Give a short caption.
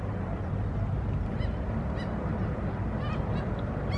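A steady low rumble throughout.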